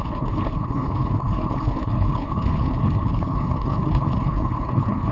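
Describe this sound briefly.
Steady wind rushing over the microphone of a handlebar-mounted action camera on a moving road bike, mixed with tyre and road noise.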